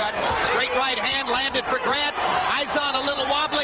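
A man's voice talking throughout, over the arena background, with a few short sharp knocks.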